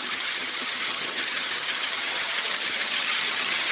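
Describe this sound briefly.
N scale model trains running on track, a steady rattling hiss of small wheels and motor like light rain.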